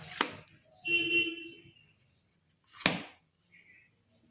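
Aluminium tripod legs being slid out to extend the tripod: two short scraping slides, one near the start and another about three seconds in, with a brief high squeaky tone between them.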